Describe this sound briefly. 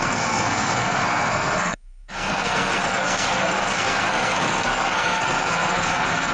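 Shaper machine running, its tool cutting a keyway into a steel shaft.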